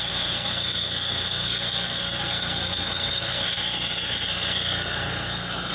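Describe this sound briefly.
Brazing torch flame hissing steadily as a filter drier's copper joints are brazed.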